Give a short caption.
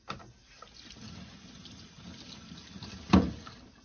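Kitchen sink in use.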